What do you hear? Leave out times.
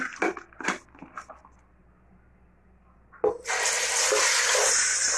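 Wet onion-tomato and garlic-ginger paste dropped into hot oil in a steel pot, sizzling loudly.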